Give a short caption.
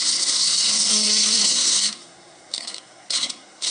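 A bent hollowing tool cutting the inside of a spinning willow bowl on a wood lathe, a steady scraping hiss of wood being removed.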